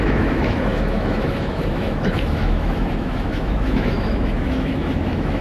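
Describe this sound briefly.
Wind rumbling and hissing on the microphone outdoors, steady throughout.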